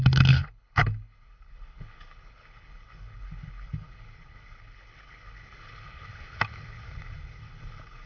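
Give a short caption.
Skis sliding and scraping over groomed snow on a downhill run: a steady rushing hiss that swells and fades with the turns.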